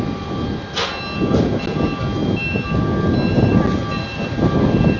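Cargo-handling machinery on an airport apron, a forklift among it, makes a steady mechanical rumble and clatter, with a sharp clank about a second in.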